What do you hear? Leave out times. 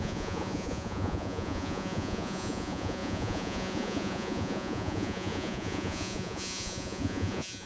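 CSX double-stack intermodal freight train's loaded container well cars passing close by: a steady loud rumble and rattle of wheels on rail.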